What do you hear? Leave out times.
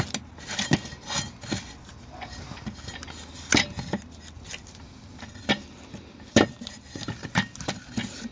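Irregular metallic clicks and clinks of a wrench and socket tightening the propeller nut on a Mercury outboard's Flo Torq II hub, the nut being brought up to its 55 lb-ft torque setting.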